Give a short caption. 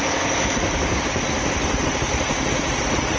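Cummins ISX15 15-litre inline-six diesel engine idling steadily, heard close up in the engine bay.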